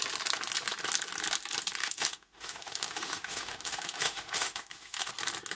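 A metallised crisp packet of jalapeño grills crinkling continuously as it is pulled open and handled, with a brief pause about two and a half seconds in.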